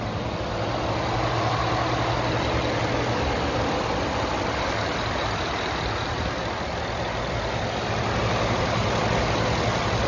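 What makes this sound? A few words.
truck engine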